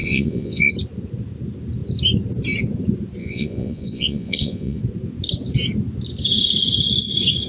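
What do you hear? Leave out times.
Small birds chirping faintly: many short, falling chirps come and go throughout.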